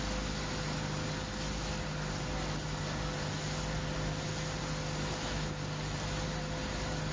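Motorized outrigger boat (bangka) engine running steadily at cruising speed, a constant hum over the rush of water along the hull.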